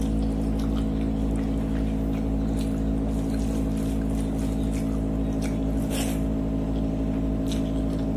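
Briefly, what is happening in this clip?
Fingers squishing and mixing rice with curry on a plate, with scattered small wet clicks, over a steady low hum.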